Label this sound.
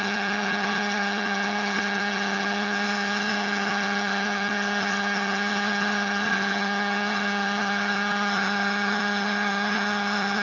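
CNC router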